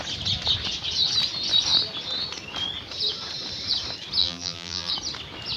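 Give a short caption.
Small birds chirping and twittering: a dense run of short, high calls.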